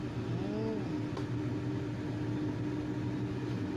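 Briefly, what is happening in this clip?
Steady low mechanical hum, like a motor or fan running.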